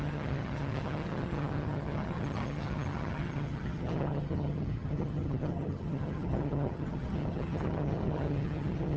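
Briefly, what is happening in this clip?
Outdoor carnival ambience: wind buffeting the microphone with a heavy low rumble, background voices of people nearby, and a faint steady mechanical hum under it.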